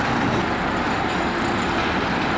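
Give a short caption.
Heavy diesel machinery running steadily in a continuous engine drone.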